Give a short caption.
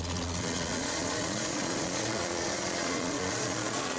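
1963 Plymouth drag cars with 426 Max Wedge big-block V8s running at the drag strip, a loud lumpy idle broken by repeated revs that rise and fall in pitch.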